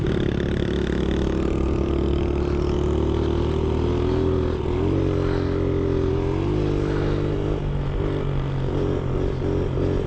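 70cc pit bike engine running under throttle while riding. Its pitch climbs slowly, steps several times around the middle, and then rises and falls in quick steps as the throttle is worked with the front wheel lifted in a wheelie.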